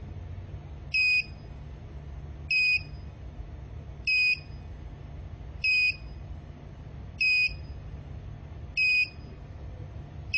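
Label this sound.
buzzer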